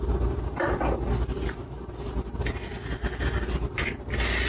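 Steady low rumble, with a brief knock about a second in and a soft rustling noise near the end.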